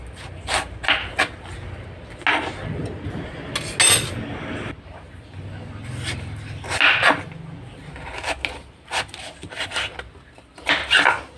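Kitchen knife slicing peeled green papaya into long strips on a wooden cutting board: scattered scraping cuts and short knocks of the blade on the board, the loudest about three and a half seconds in.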